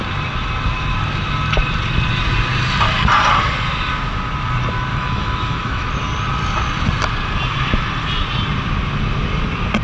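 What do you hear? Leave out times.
Steady low street rumble, like passing traffic.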